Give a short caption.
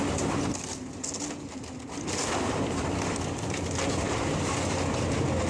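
Caterpillar 320D hydraulic excavator tearing into a building with its demolition grapple: the machine running under load over continuous crunching and grinding of wood and sheet metal, with metal squeals and crashes of falling debris.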